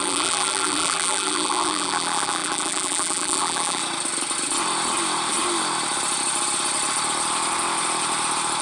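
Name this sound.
bicycle engine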